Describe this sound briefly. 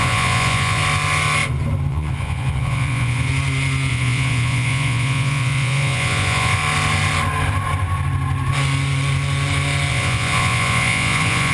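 Spec Miata's four-cylinder engine at racing speed, heard from inside the cockpit.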